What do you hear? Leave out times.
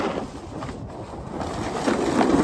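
Skis scraping and hissing over packed powder and granular snow during downhill turns.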